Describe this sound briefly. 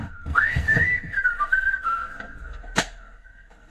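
A person whistling a tune.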